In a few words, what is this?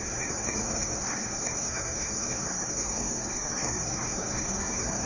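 background noise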